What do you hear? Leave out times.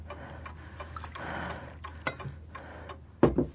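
A clock ticking steadily.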